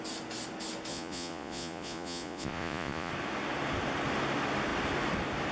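Aerosol spray lacquer misting in short rapid bursts, about four a second. Nearly two and a half seconds in it cuts to a box fan running with a steady rush of air, drying the wet lacquer.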